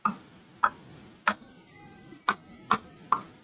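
Chalk tapping on a chalkboard while words are written: about seven faint, sharp taps, irregularly spaced.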